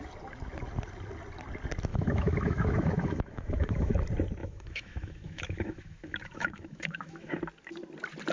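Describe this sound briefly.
Scuba divers' exhaled regulator bubbles heard underwater.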